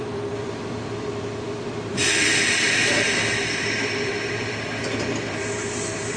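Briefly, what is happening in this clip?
Kintetsu 26000 series 'Sakura Liner' electric train pulling out of a station.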